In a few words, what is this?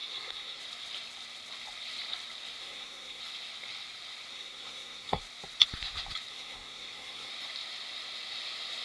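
water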